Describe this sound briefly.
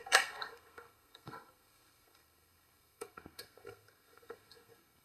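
Light metal clicks and ticks of snap-setting dies being handled and fitted into the head of a hand press.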